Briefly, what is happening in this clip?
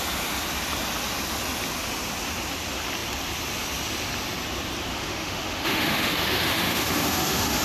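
Rushing water of a mountain river and waterfalls.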